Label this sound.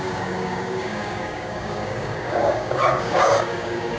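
dog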